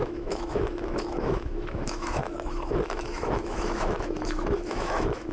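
Shaved ice crunching between the teeth as it is chewed: a steady run of short, crisp crunches, about three or four a second.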